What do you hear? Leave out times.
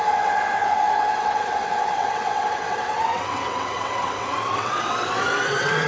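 Electric stand mixer running with a dough hook, working flour, water and oil into a rough bread dough, with a steady motor whine.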